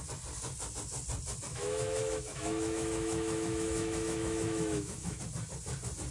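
Steam locomotive chuffing in a steady rhythm with hissing steam, fading in at the start. Its whistle gives a short blast about one and a half seconds in, then a longer, lower blast of about two seconds, each sounding two notes at once.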